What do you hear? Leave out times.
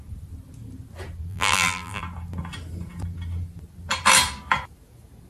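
Irregular sharp metal clinks and taps, a dozen or so spread unevenly with gaps between, some ringing briefly: a steel drift and hardware knocking against a cast-aluminium oil pan while the pan gasket is lined up on an LS engine block.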